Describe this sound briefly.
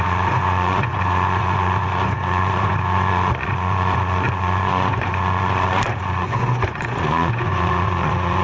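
Racing powerboat's engine running hard at a steady high pitch, heard onboard with wind and water rushing past.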